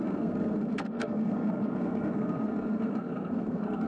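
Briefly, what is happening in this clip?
Steady riding noise from a moving bicycle: tyre and wind noise on the camera's microphone, with a few sharp knocks from bumps.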